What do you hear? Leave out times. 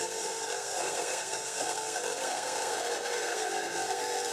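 Wood lathe running steadily while a hand-held turning tool cuts a hardwood dart barrel: a constant motor whine with the hiss of the tool shaving the spinning wood.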